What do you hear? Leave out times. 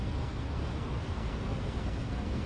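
Steady wind rush and road noise from a car driving along, with wind buffeting the microphone.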